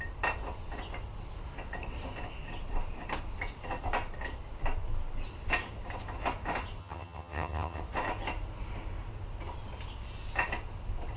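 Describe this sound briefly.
Steel transmission parts (synchro rings, hub and sleeve) clinking and tapping against each other as they are handled and fitted together, in irregular light clinks each with a short ring.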